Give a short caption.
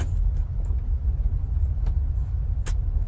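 Steady low rumble of a moving train carriage heard from inside a sleeper compartment, with a few sharp clicks scattered through it.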